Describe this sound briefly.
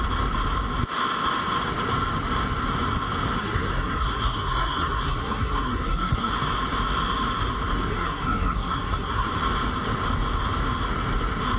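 Wind rumbling on the microphone of a kitesurfer's action camera during a ride.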